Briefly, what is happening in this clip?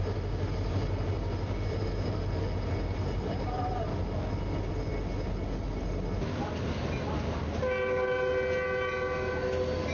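Freight train diesel locomotives rumbling past.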